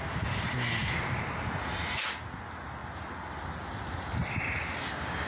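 Nitrogen from a cylinder hissing steadily through the hose and tube while it flushes the air conditioner's refrigerant lines, with a brief louder burst about two seconds in.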